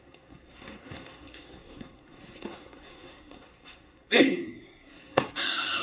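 Soft rustling and light clicks of a bag and gear being handled during packing. About three and a half seconds in comes one short, loud sound that falls in pitch, and a click follows just before a voice starts near the end.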